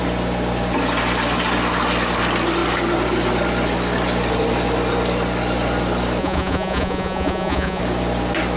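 Water poured from a plastic pitcher into a glass jar in a steady stream, starting about half a second in, topping off a kalkwasser (pickling lime) mix. A light tap near the end.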